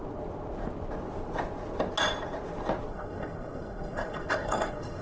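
Small metallic clicks and clinks as a loosened nut and bolt are worked free by hand from the rear suspension dog-leg linkage, with one sharper ringing metal clink about two seconds in.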